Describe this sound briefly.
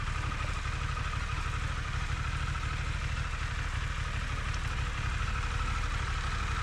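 Harley-Davidson Pan America's V-twin engine working through a rocky creek at low speed.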